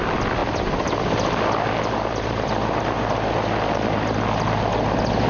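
Mil Mi-8 helicopter lifting off, its rotor and turbine engines running loud and steady. About six seconds in the sound cuts abruptly to a duller, muffled hum.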